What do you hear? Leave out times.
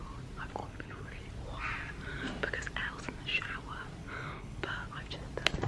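A woman whispering close to the microphone.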